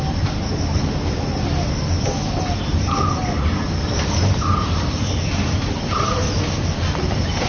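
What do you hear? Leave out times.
Crickets trilling in a steady, unbroken high drone.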